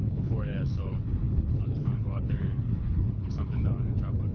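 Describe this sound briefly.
A young man speaking in short phrases.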